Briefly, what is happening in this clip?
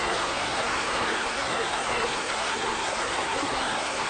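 Steady rushing water, like a waterfall or water feature pouring.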